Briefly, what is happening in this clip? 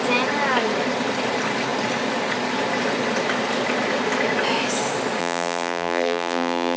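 Steady hiss of food cooking on a stovetop, with a few brief sharp clatters.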